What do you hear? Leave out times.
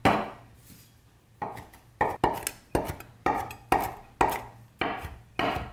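Chef's knife chopping fresh herbs on a wooden chopping board.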